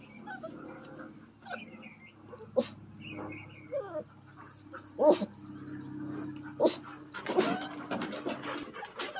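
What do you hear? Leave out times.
Standard poodle puppies whimpering and yipping in many short high calls that bend up and down, with sharp clicks and taps scattered throughout.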